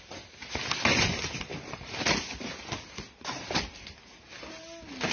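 Cardboard packaging and plastic wrap being torn and pulled off a new kayak, a series of crackling, rustling rips.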